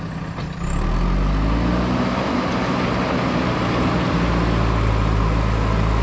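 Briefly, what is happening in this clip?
A JCB backhoe loader's diesel engine runs and revs up and down repeatedly as the machine scoops, lifts and manoeuvres with soil.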